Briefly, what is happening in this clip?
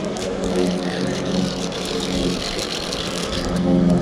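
Rushing river water and a fleece sleeve brushing and rubbing against the microphone, under a low steady hum that steps in pitch now and then.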